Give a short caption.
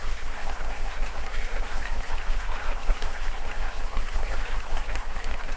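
Steady rushing of running water, like a stream, over a low steady hum.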